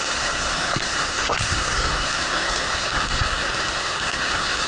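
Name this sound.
thunderstorm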